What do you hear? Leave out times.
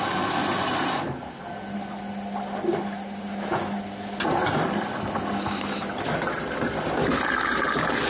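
Hotpoint Ariston and Rainford front-loading washing machines washing: water rushing and sloshing in the drums over a steady machine hum, with irregular knocks and clicks from the tumbling load.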